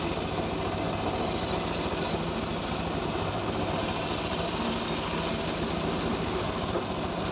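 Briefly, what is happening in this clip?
Homemade engine-driven circular log saw (srekel) running steadily, its blade ripping lengthwise through a mahogany log with a harsh rasping hiss.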